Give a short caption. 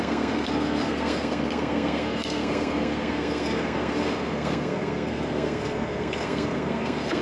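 Steady hum of a motor running, with a few faint sharp clicks scattered through it as a fillet knife works shark meat off the skin on a cutting board.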